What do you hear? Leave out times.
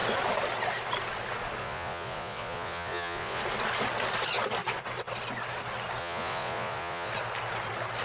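Wild birds calling over a steady outdoor hiss: scattered short high chirps.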